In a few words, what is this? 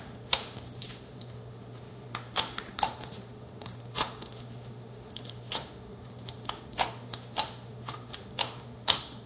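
slime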